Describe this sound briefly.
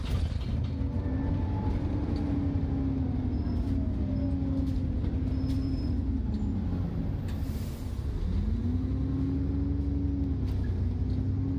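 Alexander Dennis E40D double-decker bus driving, heard from inside the cabin: a deep rumble under a loud whine, which the owner likens to a Voith-sounding differential at speed.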